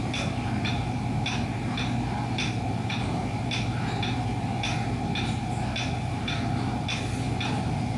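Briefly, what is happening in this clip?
Harbor Breeze Aristocrat ceiling fan running.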